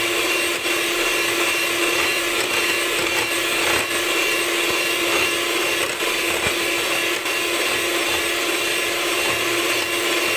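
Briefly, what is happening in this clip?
Electric mixer running steadily, its spinning whisk beating heavy cream as it thickens into whipped cream.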